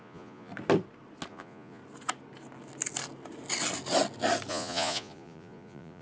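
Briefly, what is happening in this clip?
Hands handling and opening a cardboard box: scattered taps and a sharp knock.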